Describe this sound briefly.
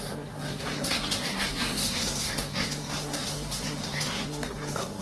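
Two French bulldogs tussling over a rubber chicken toy.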